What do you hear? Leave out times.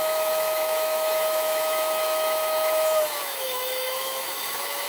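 Electric motor of a variable-frequency screw air compressor starting up.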